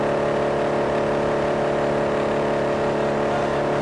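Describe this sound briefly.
Wood chipper running at a steady speed, a loud, even machine hum that does not change pitch.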